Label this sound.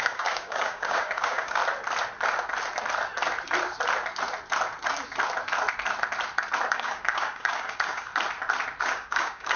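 applause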